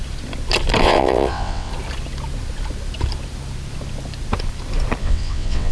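Handling noise on a kayak: small knocks, clicks and scrapes as a mangrove snapper with a swallowed hook is held and the line is worked to unhook it. There is a brief louder rustling burst about half a second in, over a steady low rumble.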